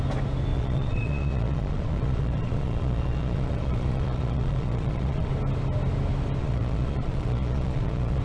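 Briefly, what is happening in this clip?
Cabin noise on a double-decker bus: a steady low engine and drivetrain hum.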